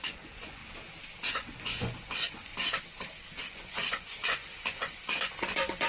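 Hands patting and slapping a ball of roti dough flat between the palms: a run of soft, irregular slaps that quickens to several a second near the end.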